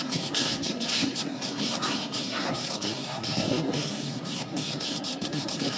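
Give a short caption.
Aerosol can of weld-through primer spraying in many short hissing bursts onto bare steel panel flanges.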